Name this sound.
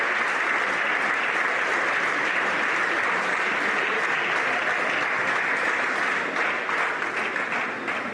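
crowd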